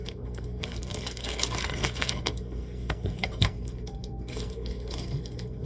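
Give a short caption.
Irregular light clicks, taps and rustling of things being handled close to the microphone.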